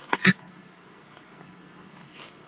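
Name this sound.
foil wrapper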